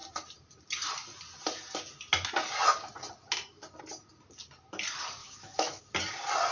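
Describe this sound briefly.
Metal spatula scraping and clinking against a metal kadai in repeated, irregular strokes as khoya is stirred in sugar syrup for peda.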